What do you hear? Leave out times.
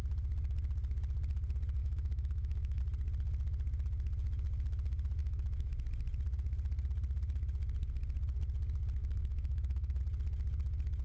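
Scooter engine idling while stopped, a steady low rumble, with the surrounding traffic.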